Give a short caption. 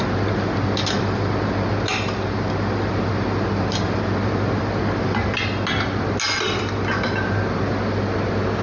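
White metal tubes of a laundry organizer frame clinking and knocking as they are handled and fitted together.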